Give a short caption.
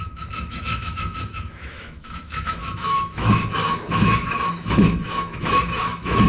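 Hand file rasping back and forth on a small steel angle-iron bracket held in a bench vice, filing a round 8 mm hole out square.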